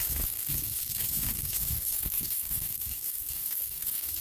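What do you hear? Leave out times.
Sausages sizzling and crackling on a disposable foil-tray charcoal barbecue, a dense hiss full of tiny pops. Under it runs a gusty low rumble of wind on the microphone.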